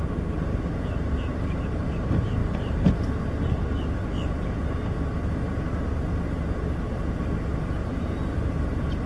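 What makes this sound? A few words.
ambient noise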